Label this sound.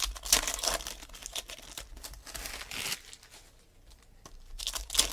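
card pack wrapper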